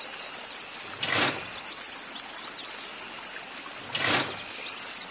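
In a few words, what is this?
stream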